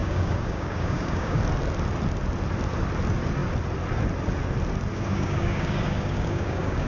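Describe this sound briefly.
Steady city road traffic noise with wind rumbling on the microphone.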